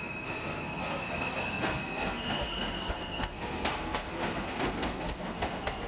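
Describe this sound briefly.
Alstom R160A-2 subway train accelerating away from a station.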